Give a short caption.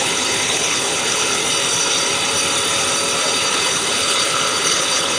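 Circular saw blade on a CNC wood lathe cutting a spinning wooden baseball bat blank, set to 3 mm per pass: a loud, steady sawing noise with a constant motor and blade hum.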